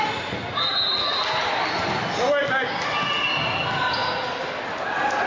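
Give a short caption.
Indoor volleyball play in a gym: the ball being struck and hitting the floor, players calling to each other and spectators talking, all echoing in the large hall. Short high squeaks or whistle tones come several times.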